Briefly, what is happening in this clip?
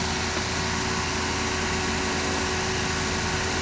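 Heavy construction machine's engine running steadily at a constant low, humming idle.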